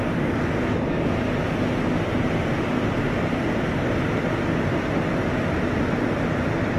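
Steady industrial hall noise: machinery and ventilation running as a constant rushing hum, even throughout, with a faint steady tone under it.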